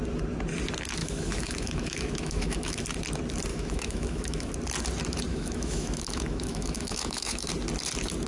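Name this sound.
plastic wrapper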